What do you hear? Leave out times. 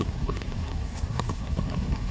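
A hiker's footsteps on a road, picked up by a body-worn camera: quick, irregular steps over a steady low rumble.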